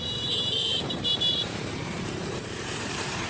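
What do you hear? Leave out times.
Motorbike engine running with road and traffic noise while riding, a steady low hum.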